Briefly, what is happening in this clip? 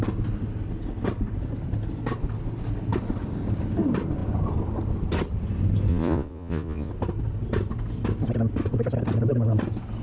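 Mountain-coaster cart running along its steel rail track.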